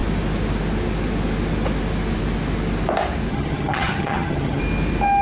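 Hands handling an AirPods cardboard box and its paper insert: a few sharp clicks and taps about three to four and a half seconds in, over a steady background hum. A short steady beep sounds near the end.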